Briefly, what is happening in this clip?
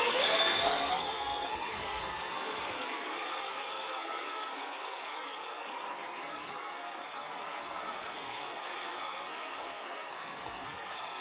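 Electric ducted fans of an RC Harrier model spooling up to a loud, steady high-pitched whine as they lift the model off a workbench in a vertical hop.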